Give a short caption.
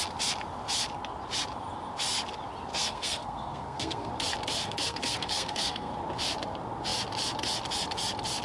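Hand trigger spray bottle misting a dressing over engine-bay plastics: many short hissing squirts in quick succession.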